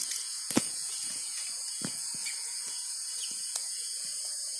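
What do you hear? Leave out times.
Sticks of old wood and bamboo knocking and clattering as they are pulled aside by hand: about a dozen sharp knocks.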